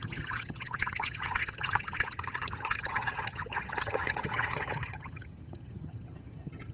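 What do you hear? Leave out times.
Hot goat-milk tea poured in a thin stream from an aluminium saucepan into a coconut-shell cup.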